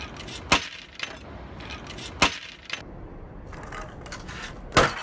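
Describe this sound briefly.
A stemmed balloon cocktail glass breaking on a glass tabletop: three sharp glassy cracks with a short ringing after each, and ice cubes scattering across the table.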